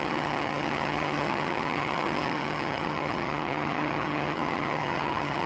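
Inside an MTR M-Train subway car running through a tunnel at steady speed: a loud, even rumble of wheels and running gear, with a few steady hums and no rise or fall in pitch.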